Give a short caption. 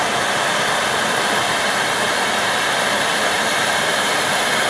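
Hand-held gas torch: a few handling clicks and a faint hiss of gas.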